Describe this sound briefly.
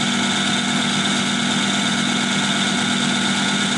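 Crankshaft balancing machine spinning a 454 big-block Chevy crankshaft with its bobweights and flexplate on a belt drive: a steady mechanical hum with a few fixed tones. This is a test spin to read the crank's remaining imbalance.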